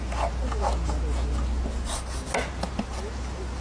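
A knife cutting a wooden pencil in half: a few faint scraping strokes, then one sharp click about two and a half seconds in.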